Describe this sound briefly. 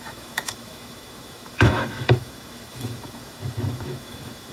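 Handling of a plastic dental typodont and a metal curette: a few faint clicks.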